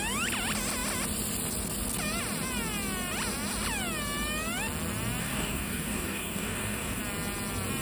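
Fiber laser marking machine deep-engraving steel: its galvo scanner gives a buzzing whine whose pitch swoops down and back up again and again as the beam traces the logo, then turns to a wavering buzz with slow glides about five seconds in, over a steady low hum.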